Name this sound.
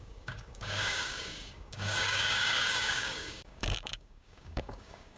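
power drill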